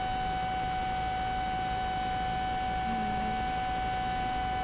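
Steady electrical whine: one clear tone with several fainter higher tones above it, over even hiss. The pitch and level do not change.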